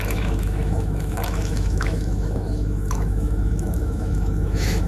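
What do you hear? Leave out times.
Brewed Kashmiri tea being poured through a steel tea strainer into a pan of milk, trickling and dripping faintly.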